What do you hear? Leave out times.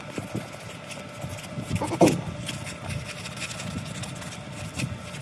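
600-grit sandpaper rubbed by hand in circles around a metal brake caliper piston, a steady scratchy rubbing as it cleans rust off the piston.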